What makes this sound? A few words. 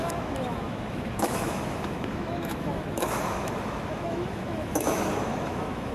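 footsteps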